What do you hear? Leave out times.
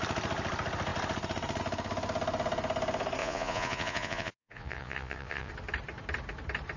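An engine-like running sound with a fast, even chugging rhythm. It changes abruptly several times.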